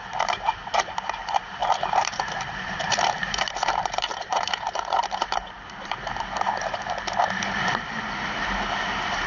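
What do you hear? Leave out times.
Skis scraping and chattering over hard-packed snow on a downhill run.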